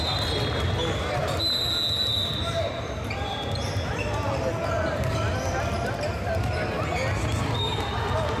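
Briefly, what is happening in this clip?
Busy gymnasium: a murmur of many voices with basketballs bouncing on a hardwood court.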